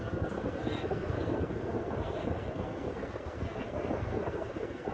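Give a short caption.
Steady drone of a river tourist boat's engine while under way.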